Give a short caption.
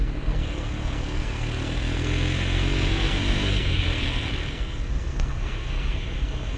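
ATV engine running as the quad is ridden along a dirt trail, its pitch rising and falling with the throttle. Stretches of rushing hiss come and go over the engine drone.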